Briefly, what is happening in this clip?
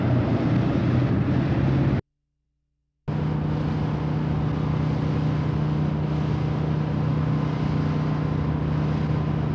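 A motor vehicle's engine running steadily, a low, even hum with road and air noise over it.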